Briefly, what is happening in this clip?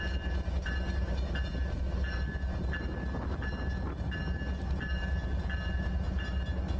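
Slow freight train of flatcars and cabooses rolling past over a grade crossing, with a steady low rumble of wheels on rail.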